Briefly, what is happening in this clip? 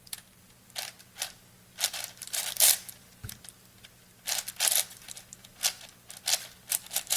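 An 8x8 puzzle cube being turned by hand: irregular runs of quick plastic clicks and clacks as its layers turn, broken by short pauses.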